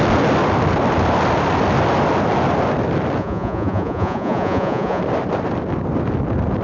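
Wind buffeting the microphone on a moving motorcycle, a loud even rush that eases a little about two and a half seconds in.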